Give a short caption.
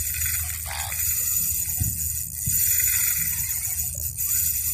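Drag of a Shimano Stradic CI4 4000 spinning reel slipping as a hooked giant trevally runs and strips line, a steady rasp over outdoor hiss that gets louder in steps.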